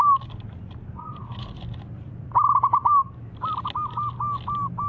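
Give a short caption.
Zebra dove (perkutut) cooing.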